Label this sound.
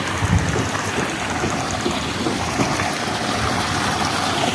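water fountain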